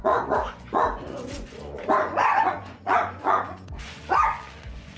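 Small dog barking repeatedly, about eight sharp barks, some in quick pairs. Plastic wrapping rustles near the end.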